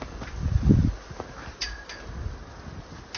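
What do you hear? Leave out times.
Gusts of wind buffeting the microphone, with light metallic clinks and chime-like rings scattered through.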